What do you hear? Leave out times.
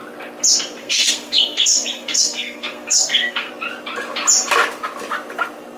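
White-breasted waterhens chirping.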